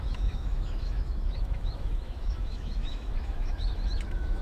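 Small birds chirping in many short, high, repeated notes over a loud, steady low rumble, with a brief thin whistle near the end.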